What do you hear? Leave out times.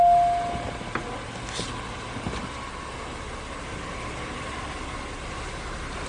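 A car door shuts with a thud.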